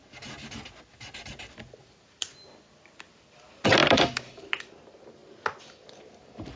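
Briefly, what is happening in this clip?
Pencil scratching on paper during quick sketching, broken by scattered knocks and thunks of hands and objects on the table.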